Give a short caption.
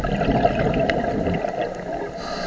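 Scuba diver breathing through a regulator underwater.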